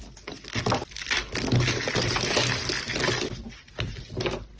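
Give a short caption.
Hands crushing and crumbling blocks of gym chalk.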